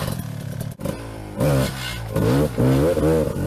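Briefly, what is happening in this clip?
Christini 450AWD all-wheel-drive dirt bike engine revving as the bike rides off-road, its pitch rising and falling over and over.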